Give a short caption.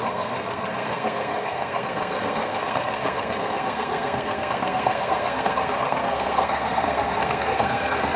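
Homemade back-EMF pulse motor-generator running.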